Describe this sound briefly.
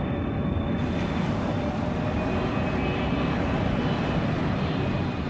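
Jet engines of a Rossiya Boeing 777 on final approach with gear down, passing low.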